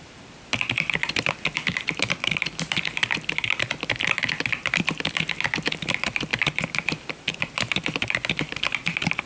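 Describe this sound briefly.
Typing on a FancyAlice66 mechanical keyboard with stock pre-lubed Gateron North Pole linear switches, lubed screw-in stabilizers and transparent PC keycaps: a fast, continuous run of keystrokes with a few short pauses.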